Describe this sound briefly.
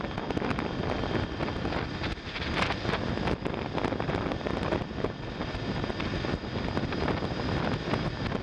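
Steady wind rushing over the microphone of a motorcycle-mounted camera, with the Honda VFR800's V4 engine running evenly at cruising speed underneath.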